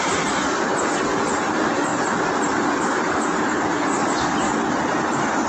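Steady outdoor ambience: an even rushing hiss, with a few faint, short bird chirps.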